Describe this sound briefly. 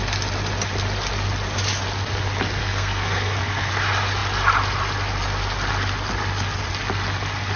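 Chicken pieces sizzling and simmering in soy sauce in a non-stick frying pan, a steady crackling hiss, with a few light taps of a spatula on the pan.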